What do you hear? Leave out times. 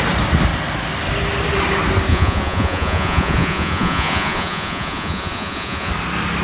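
Road traffic passing close by: vehicle engines running in a steady low hum.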